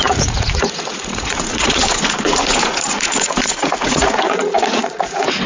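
Hardtail e-mountain bike rattling over a rocky trail: irregular knocks and clatter from the tyres, chain and frame as it rolls over stones and roots, with wind rumble on the microphone in the first second.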